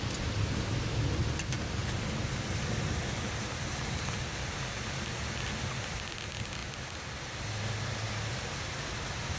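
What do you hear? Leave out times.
Steady rain falling in a thunderstorm.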